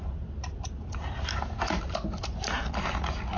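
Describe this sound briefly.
Handling a small cardboard box and a clear plastic blister tray holding a 1:64 diecast model car: scattered rustling, scraping and crinkling with a few sharp clicks, over a low steady hum.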